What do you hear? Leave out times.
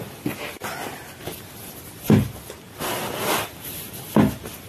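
Hands rounding and pressing balls of bread dough on a flour-dusted cloth.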